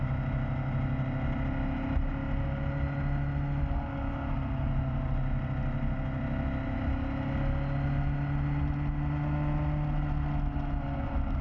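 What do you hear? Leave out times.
Motorcycle engine running at cruising speed on the road, its note drifting gently up and down, with a steady rush of wind on the microphone.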